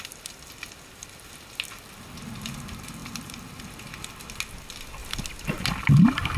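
Underwater sound: faint scattered clicks and crackles over a low rumble that grows louder, then a heavy knock with a short rising low tone about six seconds in and a sharp thud near the end.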